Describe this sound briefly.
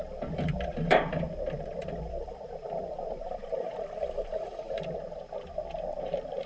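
Muffled underwater noise picked up by a camera in a submerged housing in a swimming pool: scuba divers' exhaust bubbles, with a few sharp knocks and louder bursts of bubbling.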